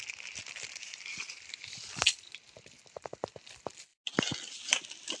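Footsteps crunching through dry leaves and twigs: irregular crackles and snaps, with a brief gap about three and a half seconds in.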